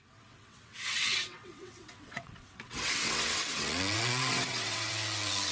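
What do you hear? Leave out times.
Two-stroke chainsaw engine, converted to drive an abrasive cut-off disc by belt, revving up and holding at high speed while the disc grinds through steel tubing, with a high grinding hiss over the engine.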